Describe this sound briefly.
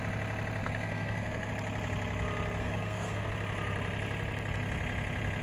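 A John Deere compact tractor's diesel engine running at a steady speed while it carries a log on its front-loader forks, with a faint knock or two.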